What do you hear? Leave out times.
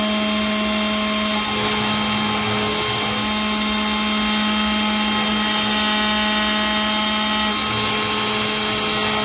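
CNC 3018 Pro engraving router cutting into acrylic.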